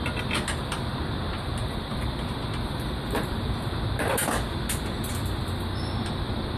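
Scattered light clicks and a short metallic clatter about four seconds in as bolts and hand tools are handled while refitting the bolts on the car's front-end brace, over a steady low background noise.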